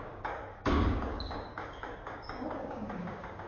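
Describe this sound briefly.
Table tennis rallies: the ball clicks sharply off the paddles and the table in quick back-and-forth runs of hits, with short pauses between points.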